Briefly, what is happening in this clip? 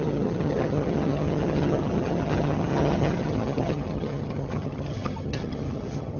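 Strong wind buffeting a nylon tent, the fabric flapping with short sharp snaps.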